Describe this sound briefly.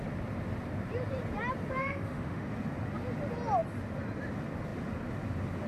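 Elbow River rapids: fast white water running over rock, a steady, unbroken rush.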